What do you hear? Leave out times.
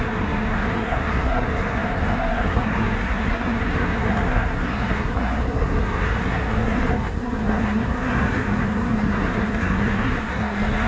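An engine running steadily over a heavy rumble, its pitch sagging and picking up slightly several times.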